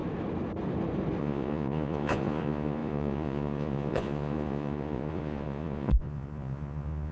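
Two sharp cracks of a cricket bat striking the ball in the practice nets, a couple of seconds apart, over a steady hissing background; a dull thump follows near the end.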